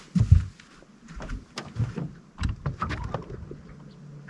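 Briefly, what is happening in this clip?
Knocks and thumps of fishing gear being handled in a boat.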